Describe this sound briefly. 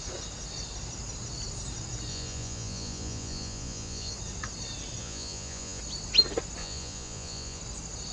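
Steady, faint high chirring of crickets pulsing at an even pace, with a few short, sharp bird calls that drop quickly in pitch.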